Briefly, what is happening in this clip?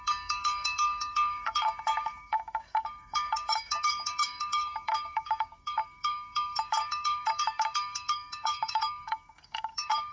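Neck bell on a grazing water buffalo clanking irregularly as the animal moves its head, each stroke ringing briefly.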